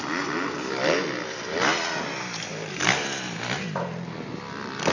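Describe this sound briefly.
Motocross bike being ridden over jumps, its engine revving up and dropping off again and again, the pitch climbing with each burst of throttle and falling as it eases off.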